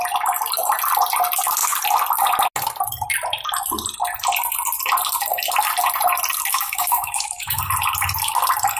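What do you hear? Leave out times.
Water trickling and splashing steadily, a continuous burbling wash of sound.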